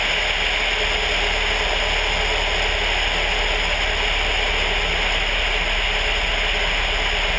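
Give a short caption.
The VW-based engine and propeller of a Sonex light aircraft running steadily in flight, under a strong rush of wind over the outside-mounted camera.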